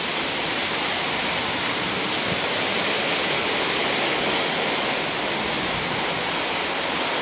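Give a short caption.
Heavy storm rain pouring down, a loud, steady, unbroken hiss.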